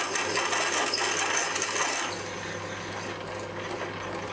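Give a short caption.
Axminster CO micro lathe starting up and running steadily.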